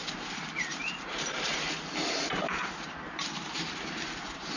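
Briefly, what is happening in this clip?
A cloth rag rubbing and wiping small, greasy metal parts of a motorcycle gear-shift toe peg, faint and irregular, with occasional light clicks as the parts are handled.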